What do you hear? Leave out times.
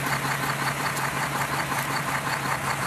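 Idling engine sound with a steady, even knock.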